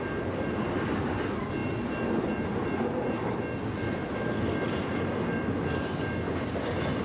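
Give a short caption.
Double-stack intermodal container well cars rolling past at steady speed: a continuous loud rumble of steel wheels on rail with clickety-clack over the joints. A thin steady high tone rides over it.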